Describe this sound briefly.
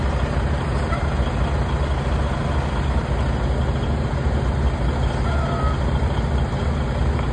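Semi-truck diesel engine idling steadily, a low even drone.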